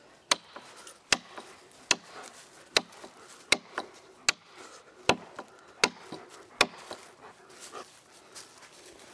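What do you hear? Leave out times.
Gransfors Bruks Mini Hatchet chopping into a six-inch log.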